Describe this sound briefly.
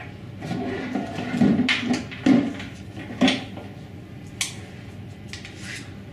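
Handling noise from a black plastic pod coffee machine being taken apart by gloved hands: a series of sharp knocks and clatters of hard plastic.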